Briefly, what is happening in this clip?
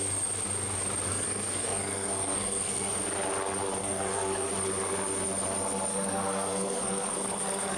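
Leonardo AW139 helicopter running at high power through lift-off: twin turboshaft engines and five-bladed main rotor.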